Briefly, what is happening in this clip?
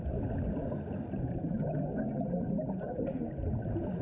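A diver's exhaled air bubbles rushing and gurgling past the microphone underwater make a continuous low rumble.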